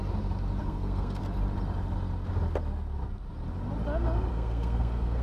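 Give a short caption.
Car driving, heard from a camera mounted on its hood: engine and road noise with heavy wind rumble on the microphone.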